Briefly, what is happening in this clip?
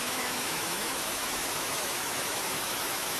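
Very heavy rain pouring onto a corrugated metal roof and the flooded ground, a loud, steady, dense hiss.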